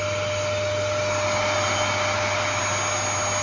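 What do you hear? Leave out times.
Upright vacuum cleaner running steadily, its motor giving an even drone with a constant whine on top.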